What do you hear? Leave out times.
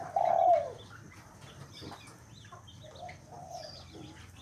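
Swamphens calling.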